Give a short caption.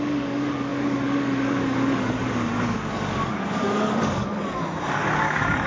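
Fire engines driving past close by, their engines and tyres making a steady loud noise.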